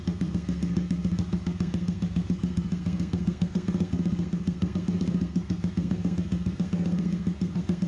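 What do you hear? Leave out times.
Honda Sonic 125 single-cylinder four-stroke engine idling steadily through its short aftermarket muffler, being warmed up after the bike has stood unused for a long time.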